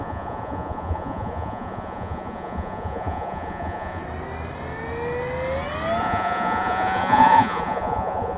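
A radio-controlled model airplane's motor and propeller whine, rising steadily in pitch and growing louder as it flies in, then passing close by just before the end with a sharp drop in pitch as it goes away.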